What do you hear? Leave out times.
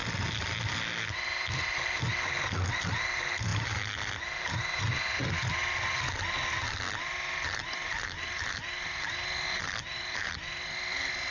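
Electric fish scaler running with a steady motor whine, its spinning head rasping over the scales of a large sheepshead with rapid ticking.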